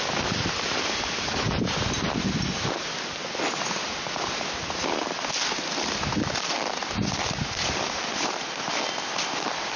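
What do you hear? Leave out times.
Footsteps of boots fitted with ice cleats crunching irregularly on packed snow, over a steady rush of wind on the microphone.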